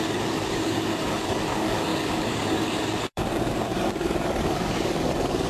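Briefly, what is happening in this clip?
Turbine helicopter running on the ground with its rotors turning: a steady, loud engine and rotor noise.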